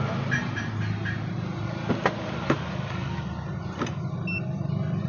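Steady low mechanical hum, with a few sharp clicks and knocks about halfway through as a soldering iron and a spool of solder are picked up and set down.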